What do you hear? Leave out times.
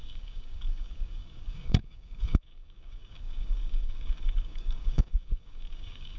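Mountain bike rolling fast down a dirt singletrack, with wind rumbling on the microphone and several sharp knocks and rattles from the bike over trail bumps.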